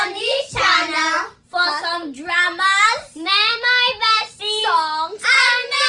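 A child singing unaccompanied, a run of short, high-pitched phrases with brief pauses between them.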